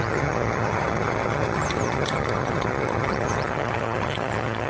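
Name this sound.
camera zoom motor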